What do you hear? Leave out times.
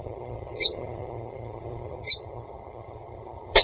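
Wind rumbling on an outdoor microphone, with about a dozen sharp clicks scattered through, several of them carrying a short high metallic ping.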